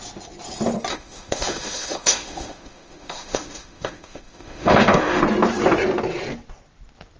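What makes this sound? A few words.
lamp cable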